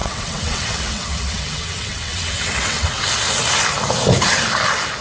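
A car driving through snow, heard as a steady hiss that swells midway, with one short knock about three-quarters of the way in.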